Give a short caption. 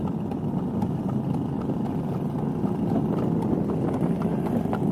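Horse-drawn carriage on a paved street: the horse's hooves clip-clopping and the carriage rattling. A motorcycle engine runs alongside.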